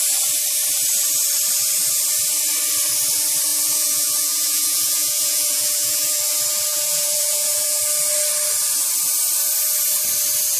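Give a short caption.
CNC router spindle running with a steady whine of several tones over a strong hiss as its bit cuts through pink foam board.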